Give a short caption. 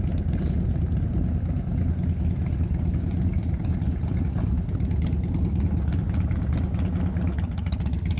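Engines of a Ford Model T speedster and a cruiser motorcycle running at low speed on a gravel drive, swelling louder several times as they are revved and pull away.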